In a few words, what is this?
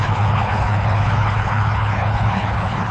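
vehicle engine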